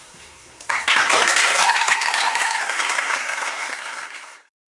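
Audience applauding, breaking out about a second in and stopping suddenly near the end; one voice calls out briefly in the middle, rising in pitch and then holding.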